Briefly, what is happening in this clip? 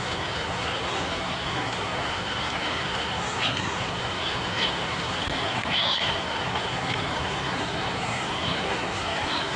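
Red-rumped swallow giving short chirps a few times, over a steady hiss of light rain.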